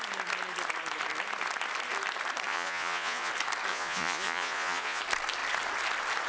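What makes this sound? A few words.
applause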